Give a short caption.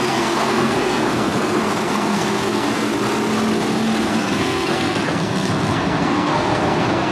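A pack of street stock race cars running flat out on a dirt oval. Their engines blend into one continuous loud roar, with pitches that rise and fall as the cars accelerate and lift through the turns.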